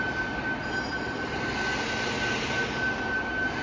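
Portable line boring machine running, its drive motor turning the boring bar: a steady mechanical whir with a constant high whine.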